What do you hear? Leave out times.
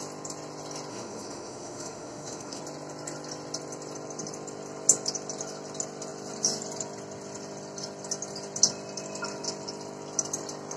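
Aquarium air stone bubbling.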